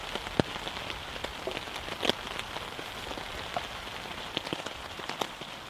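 Heavy rain: a steady hiss of falling rain with many scattered sharp taps of drops landing close by.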